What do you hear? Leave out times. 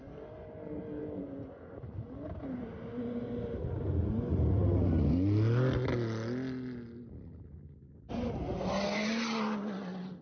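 Off-road rally car engine revving hard as it climbs a soft sand dune, the pitch rising and falling with the throttle.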